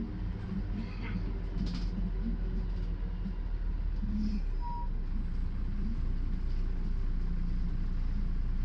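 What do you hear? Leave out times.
Interior of a MAZ-105 articulated city bus under way.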